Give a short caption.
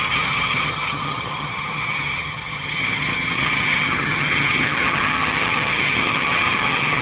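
Motocross dirt bike engine running hard at high revs through a lap of a dirt track, its loudness rising and falling with the throttle.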